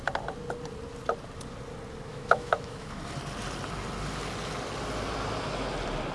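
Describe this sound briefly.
Scattered light clicks and taps of plastic coil-on-plug ignition coils being handled and pushed into the spark plug wells.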